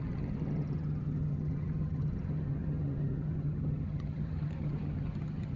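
Road and engine noise inside a moving Suzuki car's cabin: a steady drone with a constant low hum.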